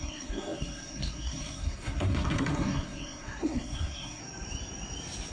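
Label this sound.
night chorus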